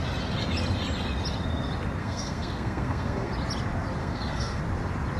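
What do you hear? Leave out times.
Egg yolk and flour tipped into a plastic mixing bowl and stirred with a spoon: soft scattered scrapes and small taps over a steady low background rumble.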